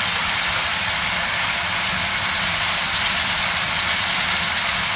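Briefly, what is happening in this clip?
Bacon and cabbage sizzling in hot oil in a frying pan as sauces are spooned over them, with a couple of light taps.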